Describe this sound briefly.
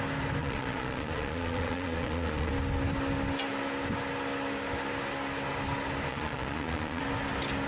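Steady mechanical hum with a wavering low rumble. A few faint metal clicks come through it as a cotter pin is bent into place with needle-nose pliers in the castle nut of a tie rod end.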